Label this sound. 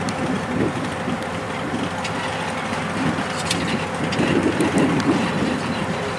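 race car engine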